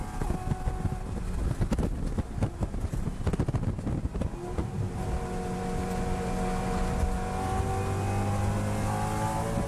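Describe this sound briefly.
BMW E92 M3's V8 engine heard from inside the cabin at speed on a race track, at full throttle near redline, with the engine note rising and falling through braking, gear changes and corners. Steady wind and road noise runs underneath.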